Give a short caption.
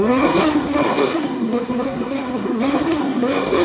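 Honda CB650R inline-four revved through an aftermarket full exhaust system in repeated throttle blips.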